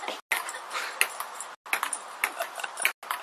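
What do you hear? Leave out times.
Ping-pong ball clicking on a table-tennis table, many sharp taps at uneven spacing.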